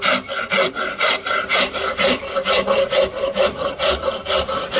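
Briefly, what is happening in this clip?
Hand filing of a rosewood axe handle.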